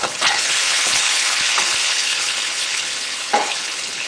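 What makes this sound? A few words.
frying food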